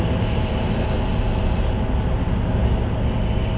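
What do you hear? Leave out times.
KiHa 40 series diesel railcar (KiHa 40-587) running on the line: a steady low rumble of engine and wheels on rail, with a faint steady whine above it.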